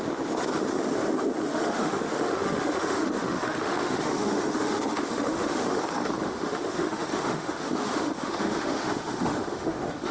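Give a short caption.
Sled sliding downhill over packed snow: a steady rushing scrape from the sled running on the snow, mixed with wind buffeting the microphone.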